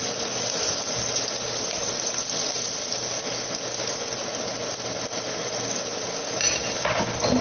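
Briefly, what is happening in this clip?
Sliced garlic and green chilies sizzling in hot oil in a nonstick frying pan, with a spatula stirring them around. The sizzle is a steady hiss.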